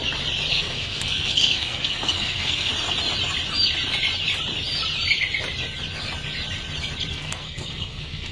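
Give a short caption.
A brooder full of gamefowl chicks peeping continuously, many high chirps overlapping into one unbroken chorus, over a low steady hum.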